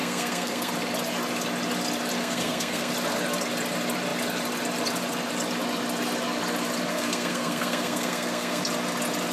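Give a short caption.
Reef aquarium refugium and its plumbing running: a steady rush of circulating water with an even, low pump hum beneath it.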